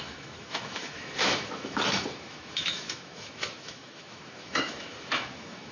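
Steel hand tools, sockets and bolts clinking and knocking as they are handled, in a scattering of separate sharp clanks.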